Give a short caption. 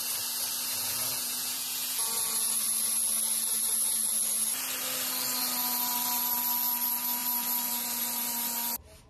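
A small electric power tool runs with a steady hum while its head scrubs against a workpiece.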